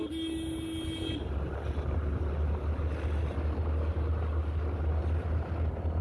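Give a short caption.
Road traffic heard from a moving scooter.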